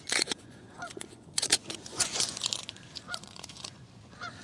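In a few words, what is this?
goose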